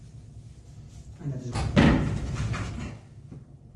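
A single sharp bang about halfway through, ringing briefly in a small tiled room, with softer knocks and rustling just before it.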